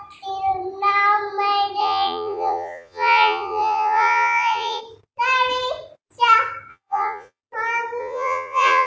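A small girl singing without accompaniment, holding notes in short phrases with brief pauses between them.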